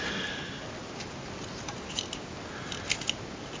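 Small sharp clicks of a camcorder's circuit-board parts being pried and pulled by hand, a handful of separate ticks spread out, the sharpest near the end.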